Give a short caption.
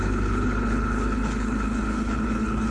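2012 Yamaha 950 cruiser's V-twin engine running steadily at cruising speed, mixed with wind and road noise, heard from low on the bike beside the engine. The engine's pitch shifts slightly now and then with small throttle changes.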